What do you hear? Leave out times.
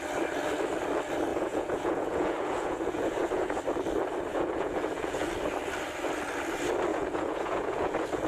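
Massey Ferguson half-track tractor's engine running steadily under load as it pulls a rotary tiller through flooded paddy mud.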